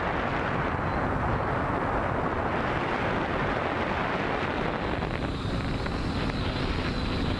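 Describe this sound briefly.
TBS Discovery quadcopter's motors and propellers buzzing, heard from the GoPro on board, with wind on the microphone.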